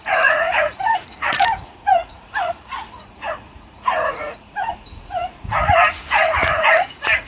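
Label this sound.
hound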